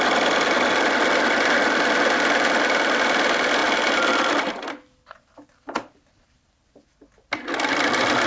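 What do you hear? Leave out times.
Bernina computerized sewing machine with a walking foot, stitching straight quilting lines through fabric and batting.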